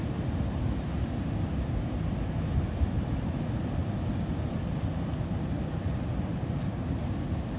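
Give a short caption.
Ocean surf: a steady, even rush of waves breaking along the beach.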